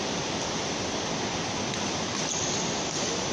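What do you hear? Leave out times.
A steady, even rushing hiss.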